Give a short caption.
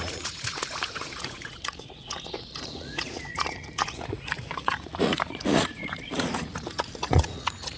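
Wild boar grunting and snuffling while rooting with its snout through leaf litter and mud, with the dry rustle and crackle of leaves.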